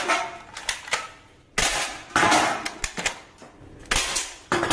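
Toy gun firing: a series of sharp, shot-like bursts at irregular intervals, each fading quickly.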